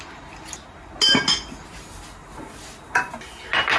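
Hard dishware clinking: the lid set down onto the black pot about a second in, then a small ceramic sauce dish put down on the countertop near the end, each a short cluster of sharp ringing clinks.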